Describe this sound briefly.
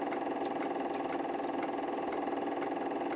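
Steady machine hum, unchanging in level and pitch, with faint regular ticks.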